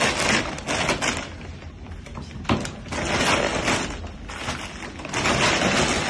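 Plastic and fabric bags rustling as they are handled and emptied onto a table, in three bursts, with a light click about two and a half seconds in.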